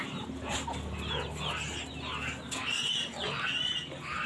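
Piglets squealing: a rapid, overlapping run of short high-pitched calls from several young pigs.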